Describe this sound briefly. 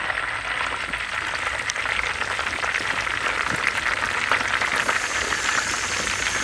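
Hot oil sizzling and crackling in a large wok as whole chickens deep-fry.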